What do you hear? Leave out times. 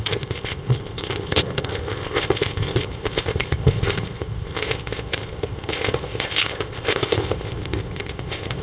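Snap-off utility knife blade scoring and scraping into the thick plastic of a car taillight housing: irregular scrapes and clicks.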